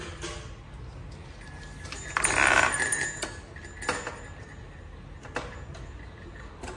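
Stainless-steel wire bird trap being handled: light metallic clicks and clinks from the wire frame and lid, with one louder rattle lasting under a second about two seconds in.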